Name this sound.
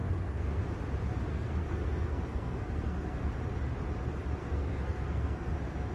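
traffic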